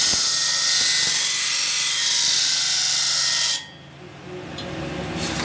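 Steel knife blank pressed against a spinning abrasive grinding wheel, a loud steady hiss of grinding that cuts off sharply about three and a half seconds in. A quieter hiss follows as a hot blade is quenched in a tray of water.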